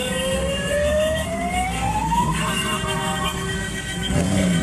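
Emergency-vehicle siren rising in one slow wail for about two and a half seconds, over steady horn tones and the rumble of traffic in a passing vehicle convoy.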